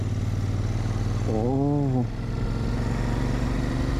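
Motorcycle engine running steadily under way. About one and a half seconds in there is a short vocal sound that rises and falls in pitch.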